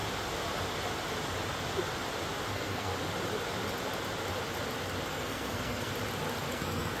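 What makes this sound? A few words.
model train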